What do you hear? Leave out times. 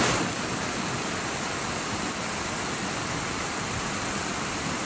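Steady rushing noise of a swollen, muddy river in flood with rain falling.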